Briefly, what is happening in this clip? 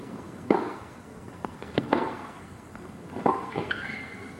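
Tennis rally.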